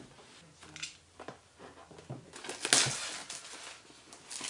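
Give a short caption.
A boxed Wi-Fi range extender being handled and opened by hand: intermittent crinkling and rustling of cardboard and plastic packaging, in several short bursts.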